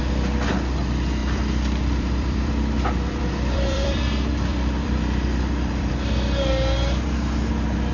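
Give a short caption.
Excavator's diesel engine running steadily with a deep hum while its boom and bucket work.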